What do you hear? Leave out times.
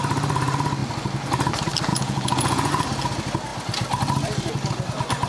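Royal Enfield Hunter 350's single-cylinder engine, breathing through an aftermarket Indori three-mesh silencer, running as the bike is ridden off along the street. It has a fast, even exhaust beat that gives the old Bullet sound.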